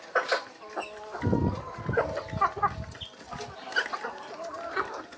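A flock of domestic chickens clucking as they peck grain off a concrete floor, with sharp pecking clicks scattered throughout and a low rumble from about one and a half seconds in.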